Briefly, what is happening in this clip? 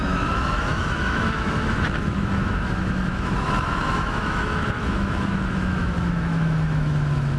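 Yamaha FJR1300's inline-four engine under way on a winding road.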